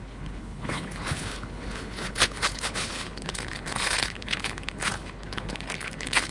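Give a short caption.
Thin clear plastic bag crinkling and rustling as it is handled, in irregular bursts of crackle.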